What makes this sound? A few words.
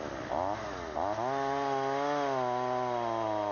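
chainsaw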